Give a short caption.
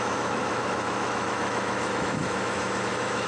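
Crane engine running steadily while it hoists a heavy load on slings.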